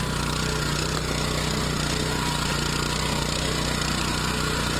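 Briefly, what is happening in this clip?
Small gasoline engine of an AXO Garden two-wheeled walk-behind tractor running steadily under load, driving its rotary tiller through the soil.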